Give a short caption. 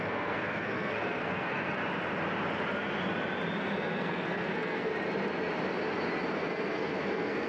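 Boeing 757-300 turbofan engines running on the apron, a steady jet rush.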